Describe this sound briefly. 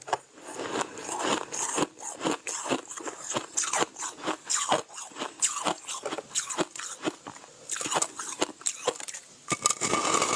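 A block of white frost ice being bitten and chewed in big chunks, a dense run of crisp crunches and crackles.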